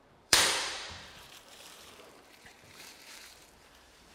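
A single sharp slap of a hand on the black powder-coated aluminum hand rail about half a second in, dying away over about a second, followed by faint footsteps.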